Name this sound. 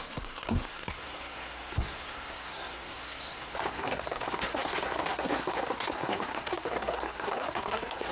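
rain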